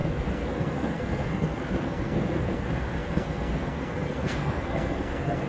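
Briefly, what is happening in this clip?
Roll-cutting machine shaving a cast metal flour-mill roll: a steady mechanical running noise with a constant hum.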